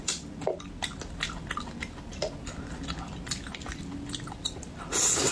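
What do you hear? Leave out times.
Close-miked eating: a person biting and chewing pieces of spicy braised carp, with irregular wet mouth clicks and smacks.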